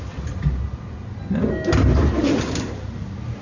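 Mitsubishi elevator arriving at the landing: a short chime-like tone, then the doors start sliding open with a thump about one and a half seconds in and a few clicks.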